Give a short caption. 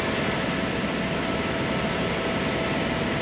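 Helicopter running steadily: a dense rush of turbine and rotor noise with a thin high whine over it.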